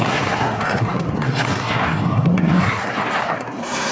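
Racing skis carving and scraping over hard-packed snow through giant slalom turns, a rough, grainy rumble that drops away about three seconds in, leaving a thinner hiss.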